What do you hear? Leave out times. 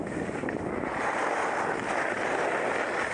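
Skis running fast down a groomed piste: a continuous rushing scrape of ski edges on snow, rising and falling with the turns. Wind rushes on the microphone throughout.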